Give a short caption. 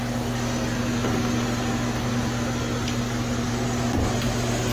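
A fan running with a steady low hum over a soft hiss.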